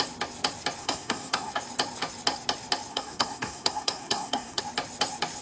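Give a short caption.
Steel blade clamped in a roller sharpening jig being stroked back and forth on a coarse diamond sharpening stone.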